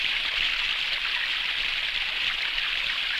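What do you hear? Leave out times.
Steady splashing of water from a park fountain, an even, unbroken hiss.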